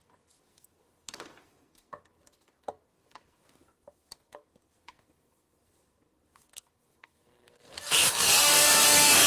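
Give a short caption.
A few light clicks and taps.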